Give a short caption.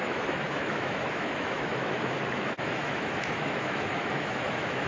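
Mountain stream rushing steadily, with a few faint clicks.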